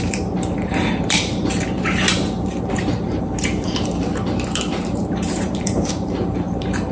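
Close-up eating sounds of a person biting and sucking on a piece of shrimp: scattered wet smacks and small clicks, the sharpest about a second in and another a second later, over a faint steady hum.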